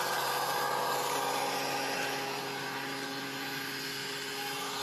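Surface pump station's electric motor running steadily with a constant hum, drawing water up a freshly driven Abyssinian well point on its first run. The sound grows a little fainter about two seconds in.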